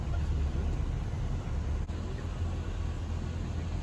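Steady low rumble of a van's engine and tyres, heard from inside the cabin while driving.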